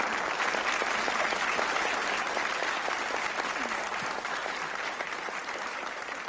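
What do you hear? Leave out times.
Studio audience applauding.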